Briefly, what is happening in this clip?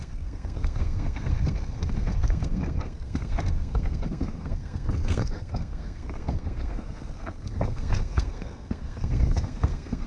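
Mountain bike riding down a rough downhill trail: tyres on dirt and rock and the bike clattering over bumps in rapid knocks, over a low rumble of wind on the microphone.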